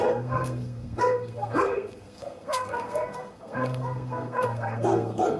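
Shelter dogs barking from their kennel runs, short barks coming every half second or so, with a low steady hum coming in twice.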